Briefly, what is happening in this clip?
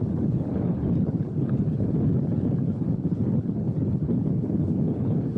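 Steady, rough rumble of wind buffeting the microphone, with faint voices underneath.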